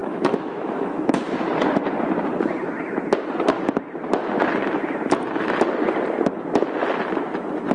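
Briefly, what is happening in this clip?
A barrage of aerial firework shells bursting: many rapid, overlapping bangs over a continuous crackle.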